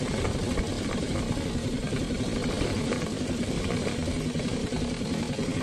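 Black straight-stitch sewing machine running steadily at speed, its needle and feed mechanism clattering as it stitches a seam through fabric.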